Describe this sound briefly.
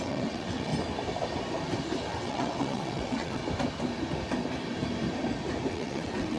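Suburban local train running at speed, heard from its open doorway, with an express train running alongside on the next track. The wheels clatter over rail joints and points above a steady loud rumble.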